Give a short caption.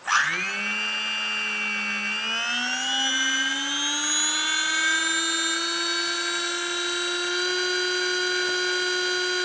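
Castle Mamba Monster 2650 kV brushless motor running unloaded on a motor analyzer.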